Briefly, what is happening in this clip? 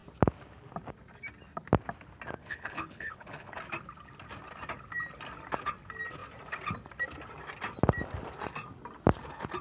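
Night ambience of crickets: a steady high insect trill.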